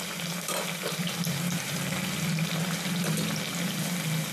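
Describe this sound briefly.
Thekua deep-frying in oil in a steel kadhai: a steady sizzle of bubbling oil, with a few light knocks as a perforated slotted spoon turns the pieces.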